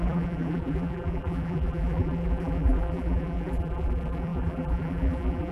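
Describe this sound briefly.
City street traffic.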